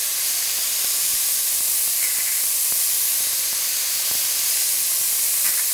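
Steady sizzling hiss of food cooking in a pan on the stove, with a few faint ticks.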